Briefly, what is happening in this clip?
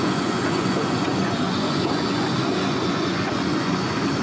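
A large commercial building burning fully involved: a steady, loud noise from the fire with no separate events, over the steady hum of fire apparatus engines running.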